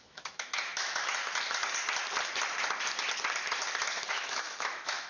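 Audience applauding: a few scattered claps about half a second in swell within a second into steady applause, which dies away near the end.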